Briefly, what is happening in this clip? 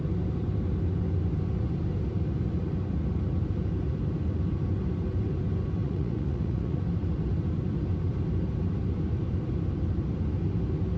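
Airbus A319-100 airliner in flight, heard inside the cabin over the wing: the steady, unbroken low rumble of the jet engines and airflow.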